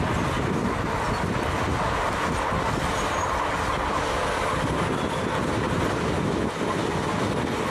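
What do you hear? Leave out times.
Heavy earthmoving machinery running steadily: the diesel engines and running gear of a bulldozer and dump trucks working.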